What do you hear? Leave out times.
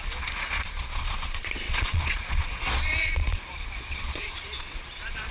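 Cricket balls being struck by bats in the practice nets: a series of sharp, isolated cracks.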